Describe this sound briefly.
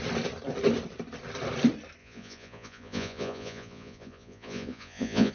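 Rummaging through and handling small objects: irregular rustling, clicks and light knocks.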